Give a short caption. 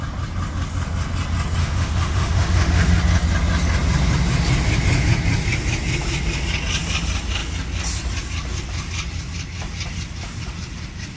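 An Indian Railways freight train of covered box wagons passes close by at speed.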